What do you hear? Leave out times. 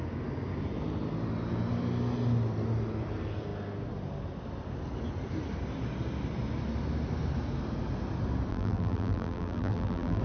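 Road traffic going by on a street, with wind rumbling on the phone microphone.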